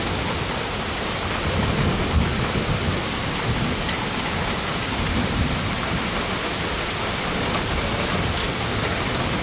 Sound effects > Natural elements and explosions
Summer thunderstorm with sounds of rain and thunder
lightning, rain, raining, thunder, thunderstor, weather